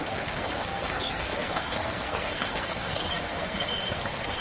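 Steady, soft rush of flowing water, a stream or waterfall. From about a second in, short high thin notes repeat every half second or so.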